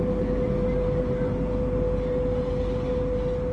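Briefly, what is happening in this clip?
Lisbon Metro train running through a tunnel and slowing into a station.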